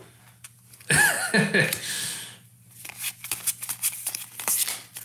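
Pokémon booster pack's foil wrapper torn open, a loud crinkling, squeaky tear about a second in lasting over a second. Then a run of quick light clicks and rustles as the trading cards are slid and handled.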